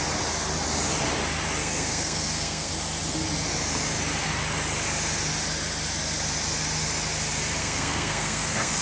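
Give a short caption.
Carpet-cleaning extraction wand pulling water and air up through its head.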